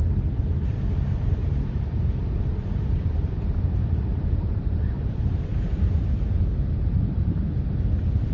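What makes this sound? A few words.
wind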